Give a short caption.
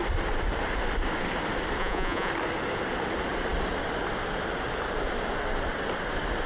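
Steady rush of river water around the legs of people wading.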